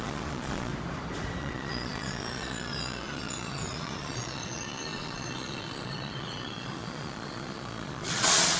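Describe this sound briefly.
Metro-North commuter train rolling slowly past at a platform.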